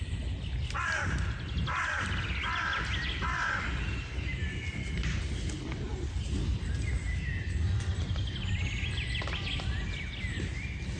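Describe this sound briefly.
Woodland ambience around foraging wild boars: birds chirping throughout over a steady low rumble.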